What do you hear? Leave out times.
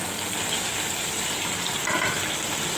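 Chicken and potato curry sizzling in hot oil in a metal kadai. A metal spatula stirs it, knocking and scraping against the pan now and then.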